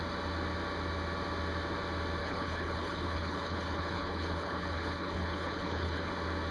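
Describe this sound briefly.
Steady low electrical hum under a constant hiss, with a few faint ticks.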